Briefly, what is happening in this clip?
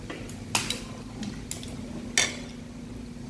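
Dishes and tableware clinking and clicking as food is eaten.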